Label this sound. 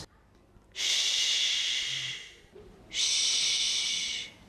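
child's voice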